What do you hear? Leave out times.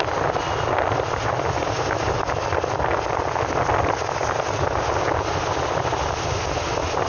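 Steady rushing noise of a car driving along a highway, heard from inside the cabin: tyre and wind noise at an even level, with no distinct events.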